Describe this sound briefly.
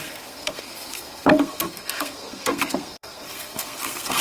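A hand tool striking wood in repeated sharp knocks, irregular in pace with some quick doubles, over a steady high insect drone.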